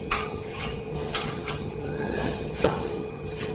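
Metal curtain rod and its fittings clinking as a curtain is adjusted on the rod: about five light, irregular clinks over a faint steady hum.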